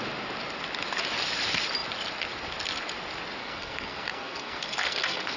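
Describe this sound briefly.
Surf washing over a rocky shore as a steady hiss, with scattered sharp clicks and crackles.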